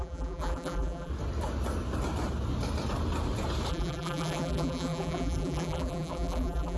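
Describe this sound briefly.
Double-headed Class 68 diesel-electric locomotives with a freight train approaching: a low diesel engine note first, stepping in pitch.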